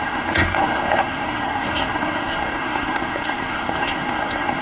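A steel engineer's straight edge being set down on a VW cylinder head, giving one sharp metallic click about half a second in, followed by a few faint light ticks as a feeler gauge is worked under the edge to check the head for warpage.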